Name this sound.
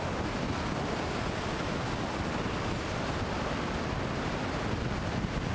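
wind noise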